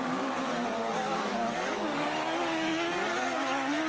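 Racing buggy engines at full throttle on an ice track, the pitch falling and rising as they lift off and accelerate, with a sharp rise about two seconds in. The sound is loudest near the end as a buggy passes close by.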